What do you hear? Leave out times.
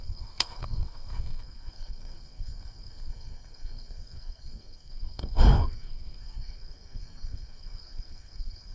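Rural outdoor ambience.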